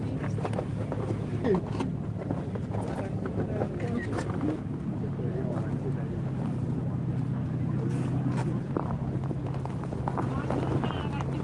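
Indistinct voices of people talking over a steady low hum.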